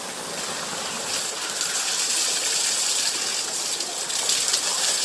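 Spring water gushing from a pipe spout and splashing onto rock and a person bathing under it: a steady rushing splash that gets louder and more broken up about one and a half seconds in.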